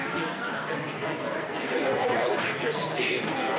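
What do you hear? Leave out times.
Indistinct talking and chatter, no clear words.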